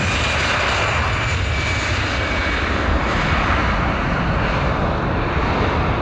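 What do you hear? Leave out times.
Airbus A321-211's twin CFM56 turbofan engines at takeoff thrust.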